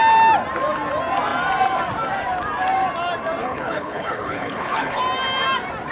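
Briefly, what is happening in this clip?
Several spectators shouting and cheering for runners going by on a track, voices overlapping.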